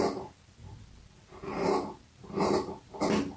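Fabric scissors cutting through a double layer of silk satin, four separate snips, the last the loudest.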